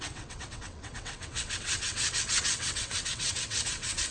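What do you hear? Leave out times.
Sandpaper rubbed by hand along the cut edge of a PVC trim board in fast back-and-forth strokes, smoothing the edge, with a few brief pauses.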